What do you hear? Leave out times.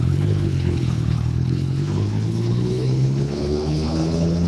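Yamaha XSR900's three-cylinder engine heard up close at the exhaust while riding.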